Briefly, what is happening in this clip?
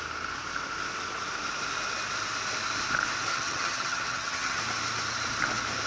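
Motorcycle riding at road speed.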